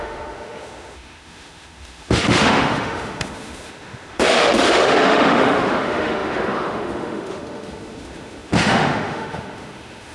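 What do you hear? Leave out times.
Consumer firework artillery shells fired one after another, about six in all.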